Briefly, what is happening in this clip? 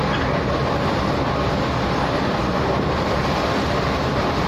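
Steady drone of a Scania coach on the move, heard from inside its cabin: engine hum mixed with road noise, even throughout with no sudden changes.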